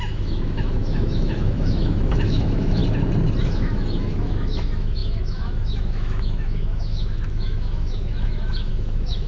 Grünau, Berlin, Deutschland - BVG ferry station
Grünau, pier of a Berlin public transport ferry station, boat arrives, people with bikes entering, pier ambience
(SD702, DPA4060)